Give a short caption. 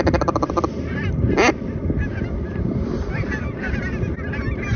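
Geese honking as a flock comes in.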